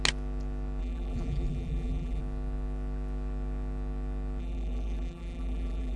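Two quick computer mouse clicks about a fifth of a second apart, a little under half a second in, over a steady electrical mains hum.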